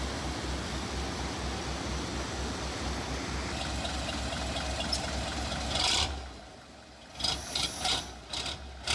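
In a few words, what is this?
truck engine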